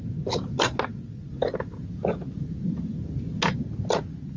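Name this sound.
handling objects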